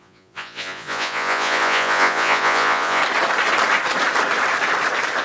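Audience applauding. The clapping starts about half a second in, builds to full strength within a second, holds steady, and begins to die away at the very end.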